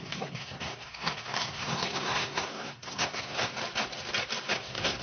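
Baking paper rustling and crinkling in quick, dense crackles as it is handled and pulled straight.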